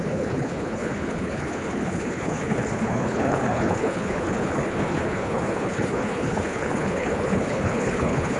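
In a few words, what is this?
stream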